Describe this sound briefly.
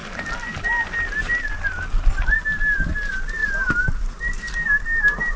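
A high, wavering whistle that slides up and down in short phrases.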